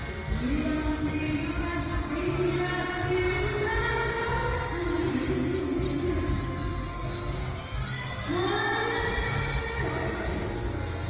Daniao, Dawu Township, 大武鄉大鳥 - Karaoke
Aboriginal tribal entrance, Holidays many residents return to the tribe, birds sound, Karaoke, traffic sound